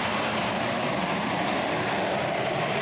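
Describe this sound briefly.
AV-8B Harrier's Rolls-Royce Pegasus turbofan at takeoff power through a short takeoff roll and climb-out: loud, steady jet noise.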